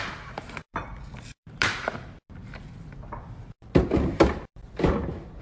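Food packages and plastic containers being handled and set down in a fridge: a plastic salami pack being slit with a knife, then a run of short knocks, clunks and rustles. The sound comes in brief snippets broken by abrupt silent cuts.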